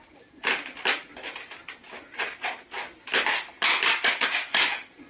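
Rubber swim fins slapping on a hard floor as someone waddles in them: irregular slaps, coming closer together in the second half.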